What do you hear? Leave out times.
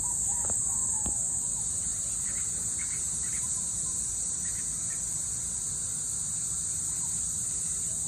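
Steady high-pitched chorus of crickets or other insects at dusk, with scattered short bird chirps over a low background rumble.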